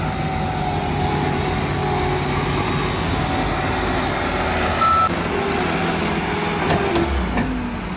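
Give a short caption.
Bobcat T76 compact track loader's diesel engine running as the machine is worked, its pitch shifting as the revs change, with a few short backup-alarm beeps.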